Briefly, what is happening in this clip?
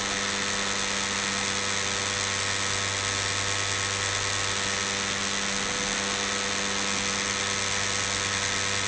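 Engine of a radio-controlled Piper model plane running steadily in flight, heard up close from a camera on the wing, with a constant rush of airflow.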